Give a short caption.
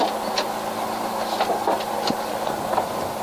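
Inside a stopped rally car: a low steady hum, with scattered clicks and knocks as the co-driver climbs back into his seat.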